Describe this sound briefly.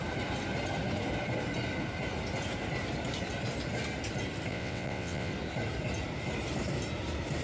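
Open-top freight wagons rolling past close by, their wheels clicking over the rail joints in a fast, even clickety-clack, with a steady high ringing whine underneath.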